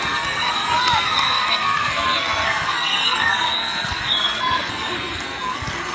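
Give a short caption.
The din of a large multi-court volleyball hall: many voices talking and calling at once, with volleyballs being struck and bouncing on the courts and short squeaks from shoes on the court surface.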